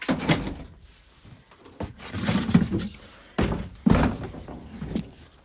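Things being lifted off a wooden crate and set down: a series of heavy thumps and knocks with handling rustle, about four in all, the loudest about two and a half and three and a half seconds in.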